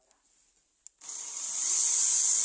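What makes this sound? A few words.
drill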